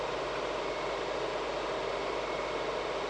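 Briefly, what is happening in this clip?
Homemade 300-watt hot-air soldering gun blowing a steady rush of hot air onto a circuit board to melt the solder and free the parts, with a faint high tone that comes and goes.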